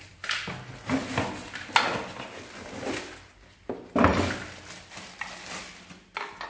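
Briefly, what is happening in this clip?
Handling of chrome shower fittings.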